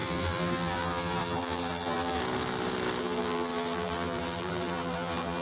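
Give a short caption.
Engine and propeller of a radio-controlled scale Ju 87D Stuka model running in flight overhead: a steady drone whose pitch shifts slightly as it flies.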